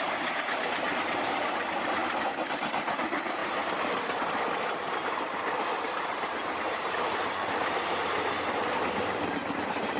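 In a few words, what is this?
diesel train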